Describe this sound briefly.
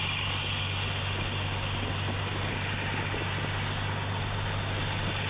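Light aircraft's engine and propeller running steadily, heard from inside the cabin with the door open, a constant low hum under a noisy rush.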